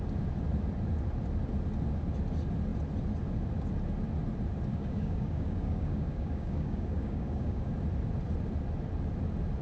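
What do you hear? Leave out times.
Cabin noise of an Airbus A350-900 in flight: a steady, loud, low rumble from its Rolls-Royce Trent XWB engines and the airflow, with a faint steady high tone over it, heard from a window seat.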